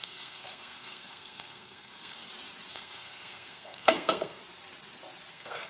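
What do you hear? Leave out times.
Minced garlic frying in hot oil in a nonstick pan, a faint high sizzle.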